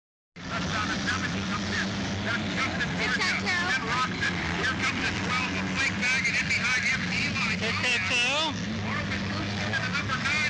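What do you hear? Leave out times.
Motocross dirt bike engines racing, revving up and down over a steady low drone, loud throughout, with people's voices mixed in.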